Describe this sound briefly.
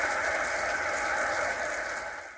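Onions and mushrooms frying in a pan.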